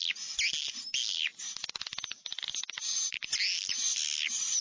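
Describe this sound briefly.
Recorded swiftlet calls.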